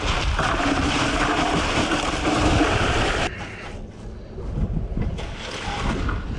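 Ice cubes poured from a bag and rattling into a plastic tub for about four seconds, stopping suddenly. Then wind buffets the microphone over the lapping of water.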